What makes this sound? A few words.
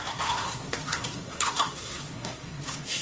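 wrapping paper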